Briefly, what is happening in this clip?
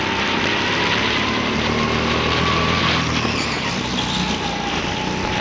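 Go-kart motor heard onboard.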